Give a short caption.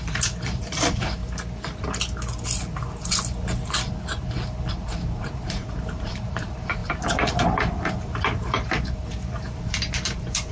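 Close-miked chewing and biting of a cheeseburger.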